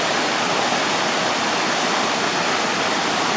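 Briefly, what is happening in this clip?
Water rushing steadily over a small river weir, an even, unbroken roar of falling water.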